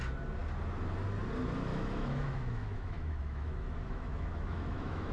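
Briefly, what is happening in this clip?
VW bus's air-cooled flat-four engine on freshly synchronized dual Weber 48 IDA carburetors, heard from inside the cabin while driving.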